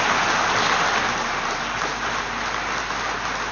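Audience applauding, slowly tapering off.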